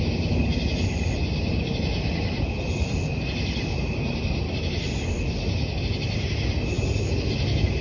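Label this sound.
crickets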